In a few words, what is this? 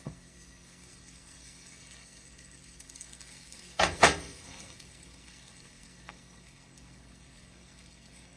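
simmering gravy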